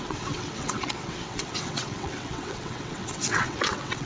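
Spoon stirring flour and liquid into a batter in a stainless steel bowl: faint soft scraping with light clicks, and a couple of louder clicks near the end.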